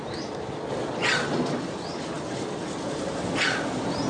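Two short, high-pitched squeaks from a baby monkey, about two and a half seconds apart.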